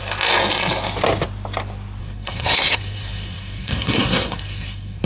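Close handling noise: rustling and crinkling in a few bursts, the loudest about two and a half seconds in, with a small click near the end, over a faint steady hum.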